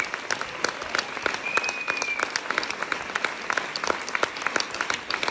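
Audience applauding, a dense patter of handclaps, with a high held whistle heard twice, at the start and about one and a half seconds in.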